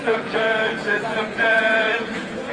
15O - Occupy Den Haag, system change